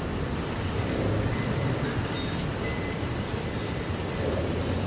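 Steady outdoor background noise, like wind or rustling, with a scattering of short, high tinkling tones starting about half a second in.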